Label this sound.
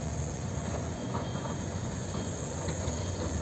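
excavator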